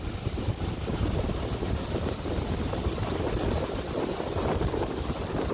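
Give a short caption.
Strong gale wind buffeting the microphone in uneven gusts, over the rush of a rough sea passing the hull.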